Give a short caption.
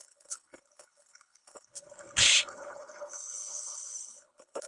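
Scuba diver breathing through a regulator underwater.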